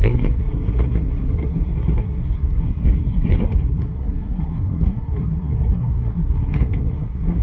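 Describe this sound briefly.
Wind buffeting the microphone of a camera on a moving bicycle, over steady tyre noise, with scattered clicks and rattles.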